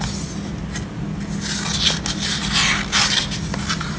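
Paper rustling and sliding as the pages of a picture book are handled and turned by hand, loudest in the middle seconds, with one sharp tick near the end.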